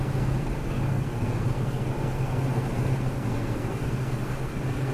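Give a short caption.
Motorcycle engine running at low speed inside a brick-arched tunnel, its note steady.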